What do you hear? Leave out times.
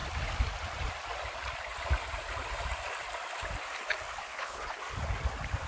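Sespe Creek flowing: a steady, faint rush of creek water, with occasional low bumps.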